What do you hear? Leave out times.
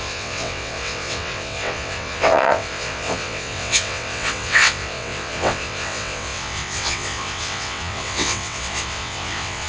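Raw lamb being cut and handled on a wooden cutting board with a boning knife: soft, wet slicing and handling sounds broken by short knocks and taps of the blade and meat on the board.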